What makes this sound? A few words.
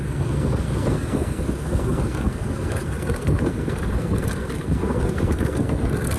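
vehicle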